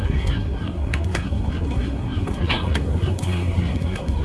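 A bird calling in a rapid series of short, high, curved chirps, about three a second, over a steady low rumble.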